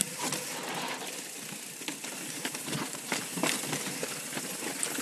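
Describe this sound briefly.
Yeti SB4.5 mountain bike ridden slowly over rough sandstone: a haze of tyre and wind noise with frequent clicks, knocks and rattles as it drops over rock steps.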